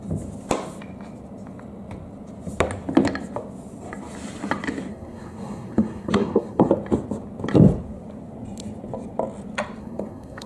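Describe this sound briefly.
Wooden marble-run pieces being handled and fitted together: irregular knocks and clacks of wooden blocks against each other, with a few brief rubbing and sliding sounds as parts are pushed into place.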